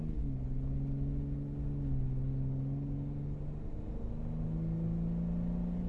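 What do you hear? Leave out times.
Jeep Wrangler JK Unlimited's 3.6-litre V6 through a MagnaFlow Overland Series cat-back exhaust, heard from inside the cabin while driving, with a low road rumble underneath.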